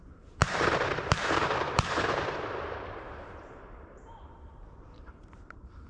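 Three shotgun shots, evenly spaced about two-thirds of a second apart, each followed by an echo that fades over a couple of seconds.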